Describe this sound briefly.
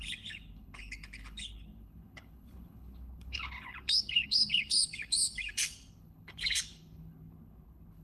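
Pet budgerigars chirping in short, irregular bursts with brief pauses between them.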